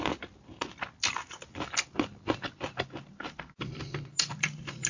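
Close-up crunching of a Dubai chocolate square with a pistachio and butter-toasted shredded-pastry filling: a run of sharp, crisp crackles, several a second, as it is chewed and pulled apart. A low steady hum joins in about four seconds in.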